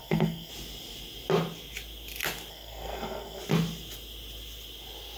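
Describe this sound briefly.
Glued back cover of an Oppo Reno 3 phone being pried and peeled off by hand: scraping and tearing of the adhesive.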